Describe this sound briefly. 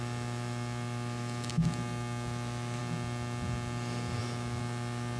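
Steady electrical mains hum in the sound-system feed.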